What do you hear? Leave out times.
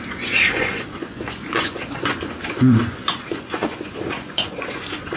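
Two people eating kimchi fried rice: chopsticks and spoons click and tap against ceramic bowls, with soft chewing in between.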